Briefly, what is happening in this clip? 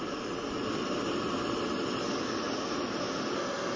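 Portable butane cassette stove burning under a black pot.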